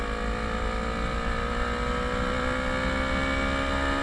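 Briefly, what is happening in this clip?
Motorcycle engine pulling in one gear.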